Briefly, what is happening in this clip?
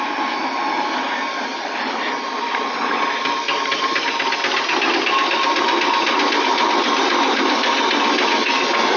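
Steam traction engine drawing near and coming alongside at road speed.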